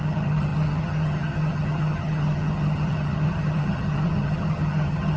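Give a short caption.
Steady drone inside the cabin of a Boeing 717-200 jet airliner.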